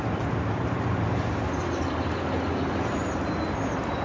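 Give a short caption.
A steady low engine hum with a hiss.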